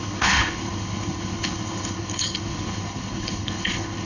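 An egg cracked sharply against a bowl's rim about half a second in, then a lighter click and faint ticks of eggshell while the yolk is separated from the white.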